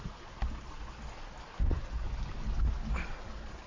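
Low, uneven rumble of a handheld camera being moved about against its microphone, with a single thump about two seconds in.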